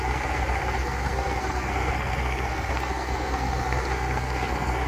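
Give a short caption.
Zetor 7340 Turbo tractor's four-cylinder turbocharged diesel engine running steadily at a constant pitch while pulling a plough.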